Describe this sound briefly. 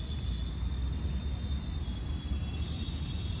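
Steady low outdoor rumble with faint high whistling tones drifting in and out.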